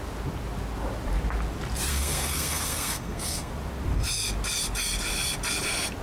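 Aerosol hairspray being sprayed onto the end of a bicycle handlebar: one hiss of about a second, a short one, then a run of about five short hisses. The spray wets the bar so the grip slides on, then holds it once dry.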